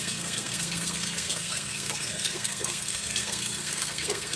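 Water running steadily while a fish is washed and handled in a basin, with one sharp knock near the end.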